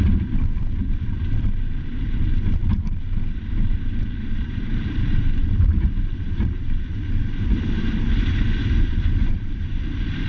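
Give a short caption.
Pickup truck driving along a sandy dirt track: steady engine and tyre noise over a heavy low rumble.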